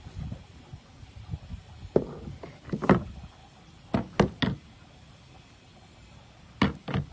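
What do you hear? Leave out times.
Soap cutter in use.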